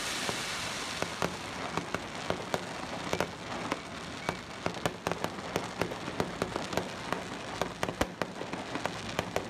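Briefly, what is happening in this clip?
Fireworks display.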